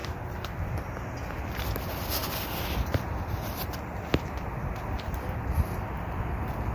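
Footsteps and handheld phone handling noise as a person walks outdoors, over a steady low rumble, with a few faint clicks scattered through.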